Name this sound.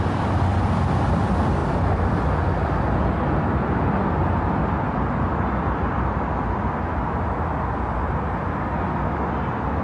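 traffic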